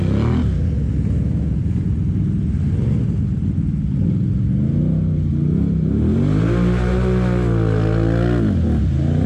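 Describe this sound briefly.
Quad bike (ATV) engines revving hard as they push through deep mud and water.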